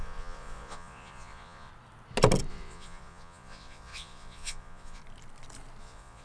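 Handling noises from cutting up an octopus: scattered small clicks and knocks, with one heavy thump about two seconds in.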